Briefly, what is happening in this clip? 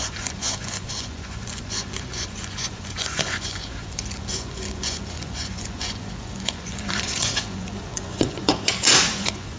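Small scissors cutting a circle out of a sheet of glitter craft foam (foamiran): a long run of faint, short snips and rustles.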